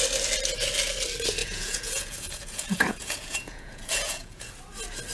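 Folded paper slips rustling as a hand stirs them around inside a jar, with many small clicks.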